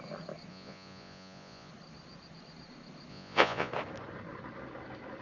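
Outdoor ambience with a steady high-pitched whine, broken about three and a half seconds in by a sharp loud knock and a smaller one just after. The whine then stops, leaving a faint steady hiss.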